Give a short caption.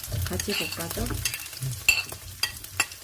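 Scallions sizzling in hot oil in a nonstick wok while a wooden spatula stirs and scrapes them, with a steady frying hiss and occasional sharp taps of the utensils on the pan.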